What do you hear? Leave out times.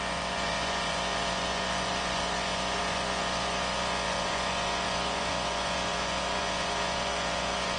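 A motor hums steadily and loudly, holding an unchanging drone of several fixed tones with no breaks or changes in pitch.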